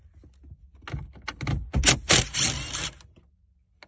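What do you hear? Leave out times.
Cordless drill-driver with an 8 mm socket running in three short bursts to back out dashboard screws, with some metallic rattling.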